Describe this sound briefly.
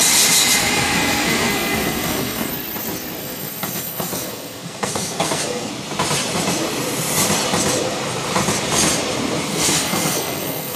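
EF210 electric locomotive passing at speed with a long container freight train.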